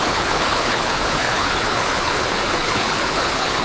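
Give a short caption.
Stream water babbling over rocks: a steady, even rush of flowing water with no breaks.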